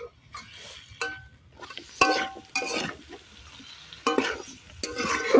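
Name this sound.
wok stirring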